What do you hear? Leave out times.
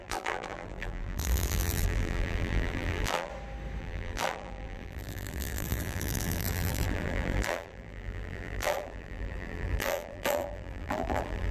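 Hammer blows on steel truck chassis rails: sharp metallic clangs at irregular intervals.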